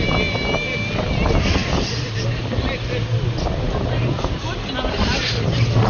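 Busy city street: traffic running past with people talking in the background, and a short high-pitched squeal lasting about a second near the start.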